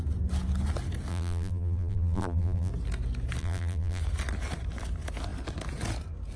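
Paper crinkling and rustling in irregular crackles as a knife is unwrapped by hand from white tissue paper and a brown kraft-paper protective wrap, over a steady low rumble.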